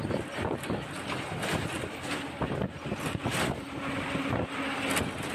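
Road and traffic noise from a moving vehicle on a bridge, with wind buffeting the microphone in gusts and a steady low hum in the second half.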